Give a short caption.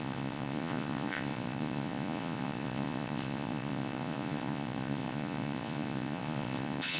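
Steady low hum with a few scattered clicks and knocks of kitchen items being handled.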